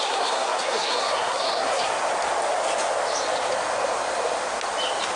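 Outdoor garden ambience: small birds chirping here and there over a steady background hiss, with one sharp high note about four and a half seconds in.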